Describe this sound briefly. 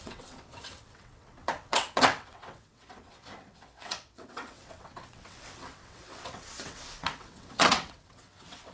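Plastic clicks and clacks from a scooter's handlebar cover and switch housing being pried at and handled with a small tool, irregular.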